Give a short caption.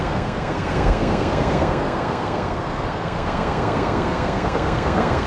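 Ocean surf washing in and out as a rushing noise that rises and falls.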